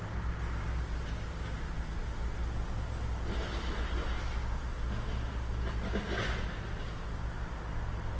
Utena, Lithuania, building renovation
Building renovation works
Utenos rajono savivaldybė, Utenos apskritis, Lietuva, 10 August 2021